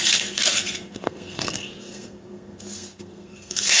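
Kitchen knife slicing through a bundle of okra pods on a plate: a few short, crisp cutting strokes, with a sharp knock about a second in and the loudest cut near the end.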